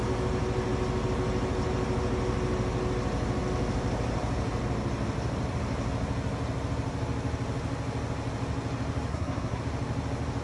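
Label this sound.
crane engine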